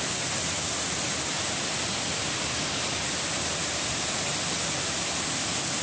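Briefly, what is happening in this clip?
Waterfall pouring into a rocky plunge pool.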